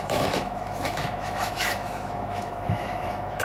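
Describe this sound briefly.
Kitchen knife cutting through a baked pizza crust on a wooden board.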